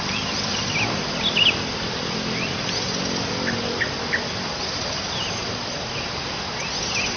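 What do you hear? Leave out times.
Outdoor ambience of insects and birds.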